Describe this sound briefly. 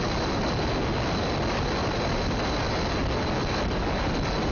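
Loud, steady rush of wind over the microphone of a camera on a car moving along a road, with the car's road noise beneath it.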